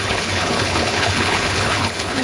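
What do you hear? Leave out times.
Bathtub tap running steadily, its stream of water splashing into a partly filled tub.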